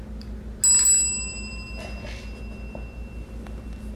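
Chrome desk bell (service bell) struck twice in quick succession by a cat's paw about a second in, its bright ring fading over the next few seconds. The ring is the trained cat's signal asking for a snack.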